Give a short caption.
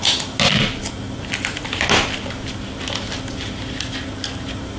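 Cardstock pieces being handled and pressed into place on a work surface: irregular crisp taps, clicks and paper rustles, with a faint steady hum underneath.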